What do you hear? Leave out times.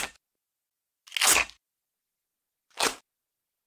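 Velcro hook strips ripped one at a time off a loop-fabric-covered rolling pin: five separate rips.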